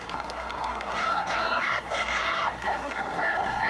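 Outdoor crowd of spectators: several nearby raised voices talking and calling out over a general hubbub, with a steady low rumble underneath.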